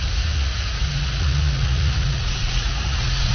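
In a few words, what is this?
engine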